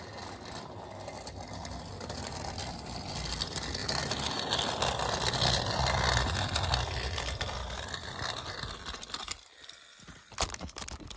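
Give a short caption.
Battery-powered toy train engine running on plastic track: the small electric motor and gears whir while the wheels rattle over the track joints, growing louder and fading as the train comes near and goes away.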